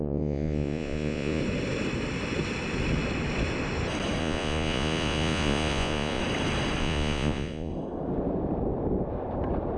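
Whitewater rapids rushing loudly around a kayak, with water and wind buffeting the microphone. From about half a second in to about seven and a half seconds in, a brighter hiss of spray and splashing sits over the roar.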